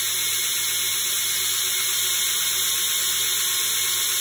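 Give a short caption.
Belt grinder running steadily at low speed, its abrasive belt grinding the bevel of a Kh12MF steel knife blade held in a jig: an even hiss over a low motor hum.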